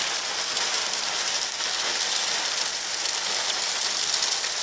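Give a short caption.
Wind-driven sand pelting the windshield and body of a car in a sandstorm, heard from inside the cabin as a steady rain-like hiss.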